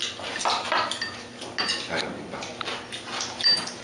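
Tableware clinking at a meal: metal chopsticks and cutlery tapping ceramic plates and bowls in irregular clicks, a few with a short ringing note. The sharpest clink comes near the end.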